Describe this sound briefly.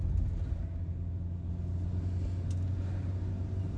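Car engine and road noise heard from inside the cabin while driving, a steady low drone.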